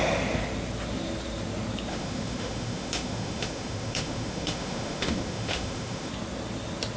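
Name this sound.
trading cards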